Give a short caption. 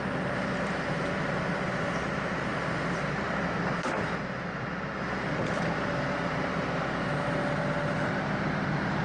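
Kobelco excavator's diesel engine running steadily at idle.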